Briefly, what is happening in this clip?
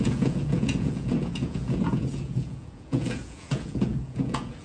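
A wok of tomato and egg being stir-fried over a gas wok burner, with the burner's low rumble running throughout. Early on the wok is shaken and tossed over the flame with a dense scraping noise.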